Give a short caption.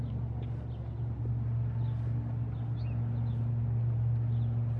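A steady low hum, with faint thin tones above it, under scattered short bird chirps.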